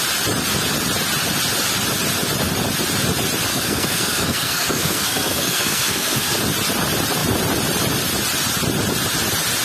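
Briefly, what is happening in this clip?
Steady, dense hiss of heavy rain with wind buffeting the microphone.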